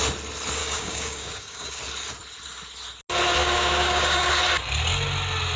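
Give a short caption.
Passenger boat's engine running while the boat is under way, with a rush of water and wind.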